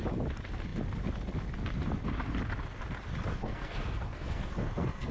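Mountain bike being ridden down a wet, rough trail: wind buffeting the microphone over a steady low rumble, with frequent short knocks and rattles as the bike goes over bumps.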